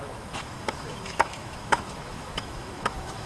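Hatchet striking wood in short, sharp blows, about two a second, as a length of wood is trimmed at a chopping block.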